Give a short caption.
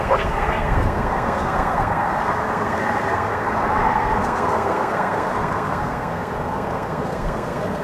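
Airbus A310-304's twin General Electric CF6-80C2 turbofans running at taxi power as the jet rolls onto the runway and lines up.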